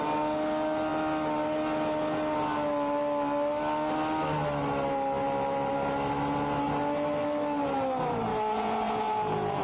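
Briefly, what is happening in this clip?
Motorcycle engine held at high revs in a smoky tyre burnout.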